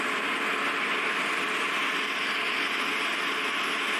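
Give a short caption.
Loud, steady machinery noise of a ship's engine room: an even rushing drone with a thin, steady whine running through it, unchanging in level.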